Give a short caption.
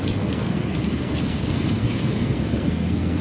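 Open-air beach shower running, its water splashing steadily onto a person standing beneath it and onto the paving below.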